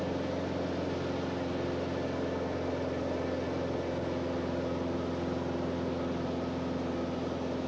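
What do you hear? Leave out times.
Light aircraft's piston engine and propeller droning steadily, heard from inside the cabin in cruise flight.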